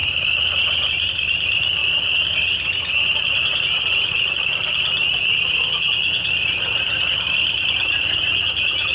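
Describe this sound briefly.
A dense chorus of frogs calling, their high peeping calls merging into one steady, shrill, pulsing drone.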